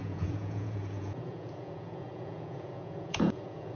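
Steady mechanical hum with a hiss over it, like a small motor or fan running in a small tiled room, with one sharp knock about three and a half seconds in.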